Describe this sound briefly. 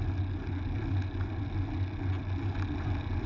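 Steady low rumble of wind and road vibration on the microphone of a camera riding along on a road bicycle, with a few faint light clicks.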